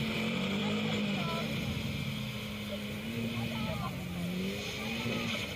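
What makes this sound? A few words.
car engine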